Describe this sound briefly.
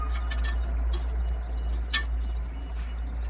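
Scattered small clicks and taps of a knife and gloved hands working the hide of a hung masked palm civet as it is skinned, over a steady low rumble.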